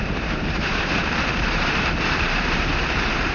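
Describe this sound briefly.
Heavy thunderstorm rain and wind pelting a moving car's windshield and body, heard from inside the cabin, mixed with tyre noise on the wet road as a loud, steady rush.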